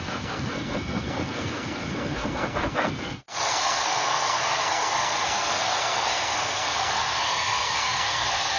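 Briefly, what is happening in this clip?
An electric hair dryer blowing steadily on a dog's wet coat after a bath: a continuous rushing hiss that drops out briefly a few times.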